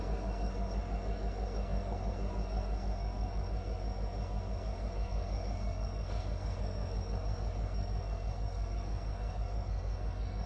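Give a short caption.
Diesel freight locomotive engine running close by with a deep, pulsing throb as the train rolls past.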